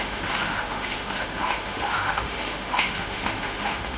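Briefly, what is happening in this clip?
Thick pasta and potato soup simmering in a copper saucepan, with soft scattered pops and the scrape of a wooden spoon stirring it.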